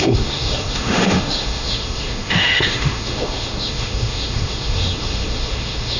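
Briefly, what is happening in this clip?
Outdoor ambience of small birds chirping steadily and rapidly.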